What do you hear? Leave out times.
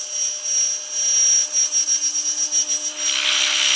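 Radio-controlled model helicopter flying, its rotor blades chopping over a steady high-pitched motor whine and swelling louder and softer as it moves about.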